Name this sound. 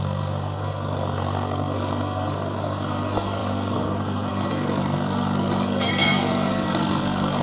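tractor engine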